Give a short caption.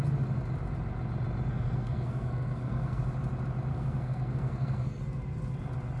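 Engine and drive rumble of an airport apron bus heard from inside the cabin as it drives across the apron.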